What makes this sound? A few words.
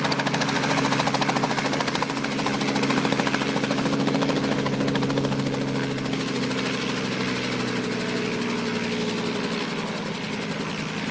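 helicopter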